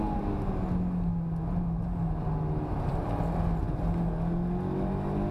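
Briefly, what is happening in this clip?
Honda S2000's four-cylinder engine heard from inside the cabin under hard track driving, its pitch rising and falling again and again through acceleration, shifts and braking.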